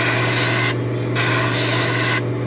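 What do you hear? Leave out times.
Airbrush spraying white base-coat paint through scale netting onto a lure blank.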